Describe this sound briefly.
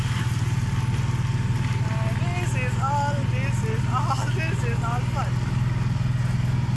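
Mahindra Alfa auto-rickshaw's engine running with a steady, loud low drone while being driven, heard from the driver's seat. A voice talks over it now and then.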